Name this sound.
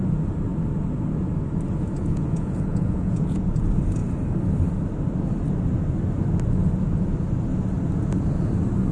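car interior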